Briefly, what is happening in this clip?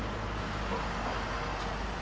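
Heavy wrecker's diesel engine running steadily as its boom and cable winch lift an overturned concrete mixer truck, the engine note shifting slightly a few times. Scattered short clanks and knocks.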